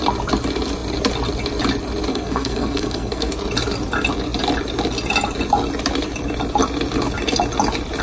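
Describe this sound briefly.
Thin stream of water running steadily from a kitchen faucet into a stainless steel sink, with faint scattered ticks and splashes from a cat lapping at the stream.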